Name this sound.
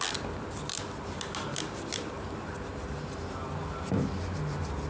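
clicks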